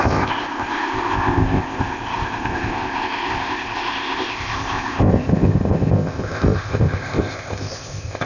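Modified 36-volt Power Wheels ride-on car spinning its plastic wheels on loose gravel with the electric motor running: a steady scraping rush. From about four and a half seconds in, rough low gusts of wind on the microphone take over, and the sound fades near the end as the car moves off.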